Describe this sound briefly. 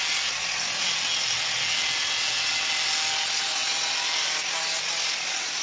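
Handheld angle grinder running steadily.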